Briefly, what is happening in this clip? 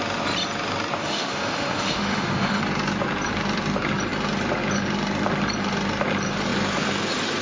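A drill press fitted with a sanding drum runs steadily.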